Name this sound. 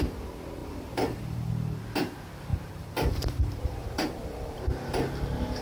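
tower clock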